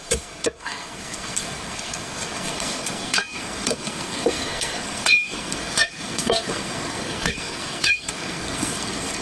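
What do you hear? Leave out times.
Cleaver chopping galangal on a thick wooden chopping block.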